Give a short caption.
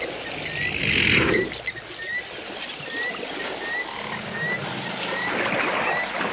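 African elephants bathing in a waterhole.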